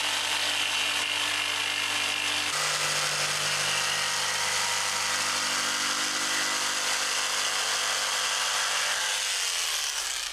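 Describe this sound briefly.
Corded jigsaw cutting through a sheet of Coosa composite board, running steadily at full speed.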